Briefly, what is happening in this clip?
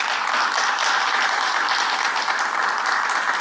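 Audience applauding.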